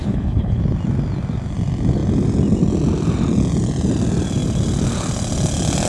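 Saito FA-62B four-stroke glow engine of a radio-controlled P-51B Mustang running in flight, its faint buzz sliding slowly up and down in pitch. Heavy wind rumbles on the microphone throughout and is the loudest sound.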